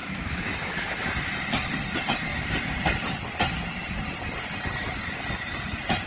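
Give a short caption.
The coaches of a steam-hauled passenger train rolling past close by, their wheels clicking and clattering over the rail joints.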